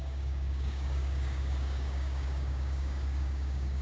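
A boat's engine running with a steady low hum under the rush of the bow wave through the water.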